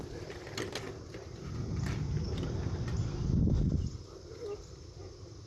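Chickens clucking faintly, with scattered light clicks and knocks and a brief low rumble about three and a half seconds in, the loudest sound.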